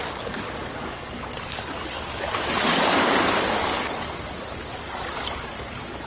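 Ocean surf washing onto a beach. The rush of one wave swells louder about halfway through and then falls away.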